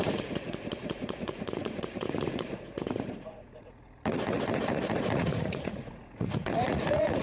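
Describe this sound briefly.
Close, loud automatic gunfire in long, rapid bursts. The bursts are split by short pauses.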